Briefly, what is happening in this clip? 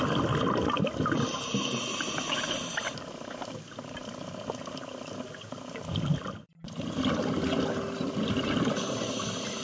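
Scuba regulator breathing, heard underwater.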